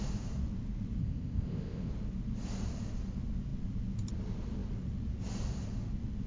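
Three slow breaths close to the microphone, roughly one every three seconds, over a steady low hum; a quick double click about two-thirds of the way through.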